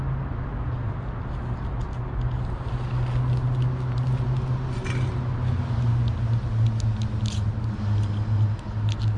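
Steady low engine rumble of a nearby motor vehicle, its pitch drifting slowly, with a few short clicks in the second half.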